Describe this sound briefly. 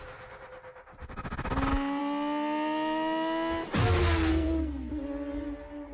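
Sport motorcycle engine accelerating hard through the gears.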